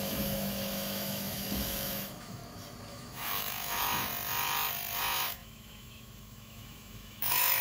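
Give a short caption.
Electric bench motor running a buffing wheel, with a metal juicer part pressed against it: a steady motor hum under a hissing rub of the part on the wheel. The sound cuts off and comes back abruptly several times.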